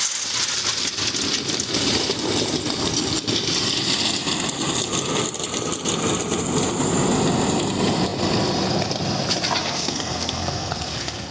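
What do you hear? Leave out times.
JCB backhoe loader's diesel engine working under load, with crushed stone scraping and pouring in and out of the front loader bucket.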